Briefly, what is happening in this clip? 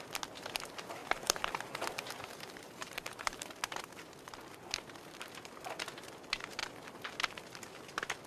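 Wood fire crackling in a wood stove: irregular snaps and pops, a few sharper than the rest, over a steady hiss.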